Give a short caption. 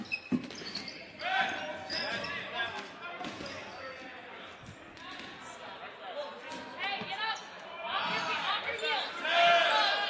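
Dodgeballs thudding on a hardwood gym floor and against players.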